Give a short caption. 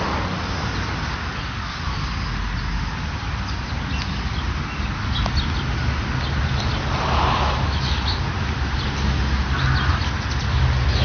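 Light rain falling on a concrete driveway.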